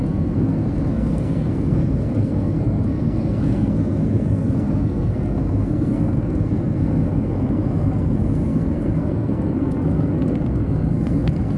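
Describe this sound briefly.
Steady in-cabin road and engine noise of a car driving on a wet road, a constant low rumble.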